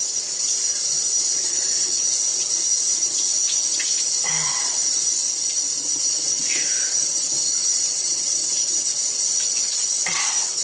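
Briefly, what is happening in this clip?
Water running steadily from a kitchen sink's pull-down spray faucet, pouring over wet hair and splashing into the basin.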